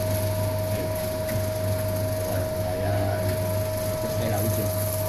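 Flow-wrap packaging machine running, a steady hum with a constant whine, as it seals a bread loaf in plastic film.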